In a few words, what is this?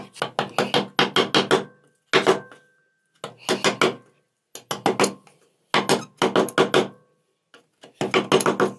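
carving gouge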